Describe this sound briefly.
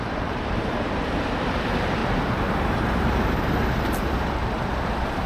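Street traffic.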